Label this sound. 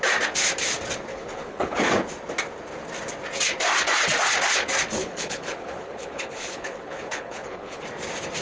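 plastering trowel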